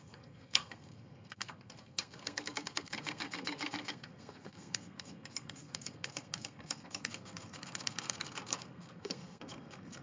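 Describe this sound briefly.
Hands working on a Subaru Impreza's ignition coil pack under the hood, making scattered clicks and knocks.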